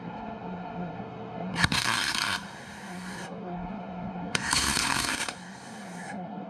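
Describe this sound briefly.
MIG welder tack-welding a steel rocker top into place.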